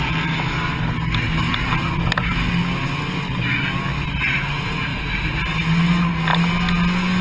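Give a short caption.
Car engine revving up and down as the car is driven hard, heard from inside the cabin, with a few sharp knocks.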